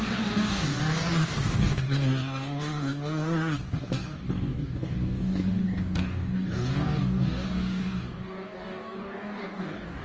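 R5 rally car's turbocharged four-cylinder engine revving hard through the gears, the pitch climbing and then dropping at each shift, with a few sharp cracks from the exhaust around the middle.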